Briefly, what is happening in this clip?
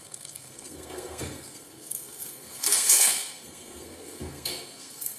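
A mostly quiet kitchen, broken by a few light knocks and clatters of kitchenware around a steel pressure cooker.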